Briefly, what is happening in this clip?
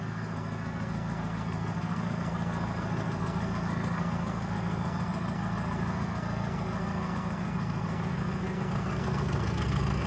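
Detroit Diesel 4-53 four-cylinder two-stroke diesel engine running on a test stand, with a steady pulsing beat.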